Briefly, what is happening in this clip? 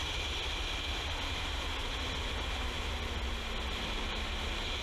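Sport motorcycle ridden at highway speed, with heavy wind rush over the microphone and the engine note faint beneath it. The engine note sags slowly in pitch as the bike slows.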